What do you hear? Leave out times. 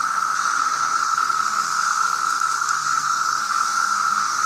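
Chorus of thousands of periodical cicadas (the 2013 Brood II emergence) singing together: a steady, monotonous drone that sounds like machinery.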